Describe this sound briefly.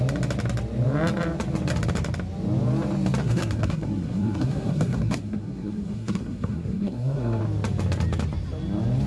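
Motorcycle riding at speed, its engine mixed with heavy wind noise on the rider's microphone.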